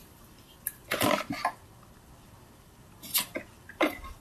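Cardboard toy box being handled and shifted by hand, giving a few short scrapes and taps: a cluster about a second in and several more near the end.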